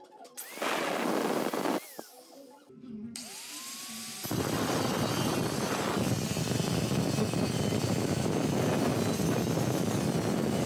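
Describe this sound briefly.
Handheld angle grinder working steel body metal, the disc throwing sparks.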